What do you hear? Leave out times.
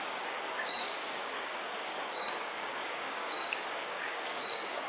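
Insects shrilling steadily at a high pitch.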